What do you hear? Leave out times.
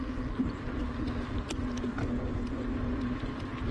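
Wind buffeting the microphone of a camera on a moving bicycle, a steady rumble.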